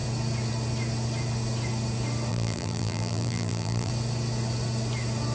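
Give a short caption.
Crystal microdermabrasion machine's vacuum pump running with a steady low hum while the handpiece passes over the skin.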